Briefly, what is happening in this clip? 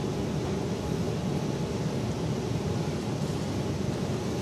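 Steady background hiss of room noise, with no distinct events.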